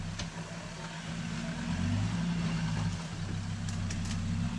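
Off-road 4x4's engine running steadily at low revs as it crawls over rocks, with a few faint clicks.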